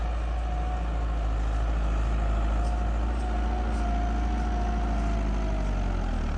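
Massey Ferguson 385 tractor's diesel engine, freshly replaced, running steadily under load while it pulls a tillage implement through the field, with a steady high whine over the low engine note that fades near the end.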